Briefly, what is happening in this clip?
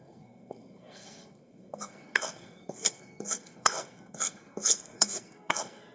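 Steel ladle stirring dry-roasted rice flour in a karahi, scraping and clinking against the metal pan. It starts with a few soft strokes.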